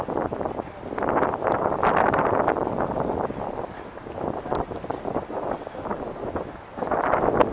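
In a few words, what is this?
wind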